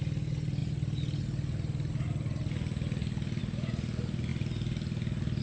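Hand tractor's engine running steadily, with a fast, even firing beat.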